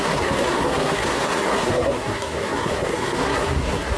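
Heavy rain pouring onto a large umbrella overhead in a steady downpour, with wind gusting on the microphone.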